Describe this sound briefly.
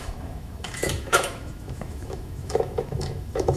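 Scattered clicks, knocks and light scraping from handling a stopped tilt-head stand mixer: the head lifted with its dough hook and a hand working the dough out of the stainless steel bowl.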